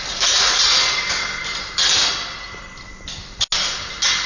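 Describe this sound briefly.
Metal tube gate and its hanging chain clinking and rattling in several short bursts.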